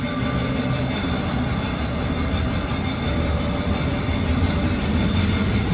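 Video installation soundtrack playing in the gallery: a steady low drone with a few held tones, slowly growing louder.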